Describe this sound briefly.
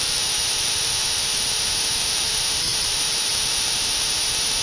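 A computer file encoded as audio for cassette storage by the data-cassette program.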